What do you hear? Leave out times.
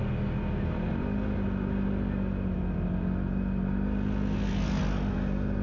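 Polaris General XP4 side-by-side's engine running steadily under way, its pitch shifting slightly a few times.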